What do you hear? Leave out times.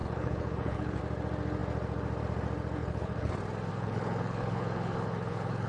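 Old Cub Cadet riding lawn tractor's engine running steadily as the tractor drives along.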